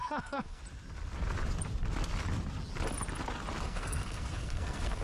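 Mountain bike riding over a dirt trail: tyres rolling with a steady rumble, and many small clicks and knocks from the bike rattling over the ground.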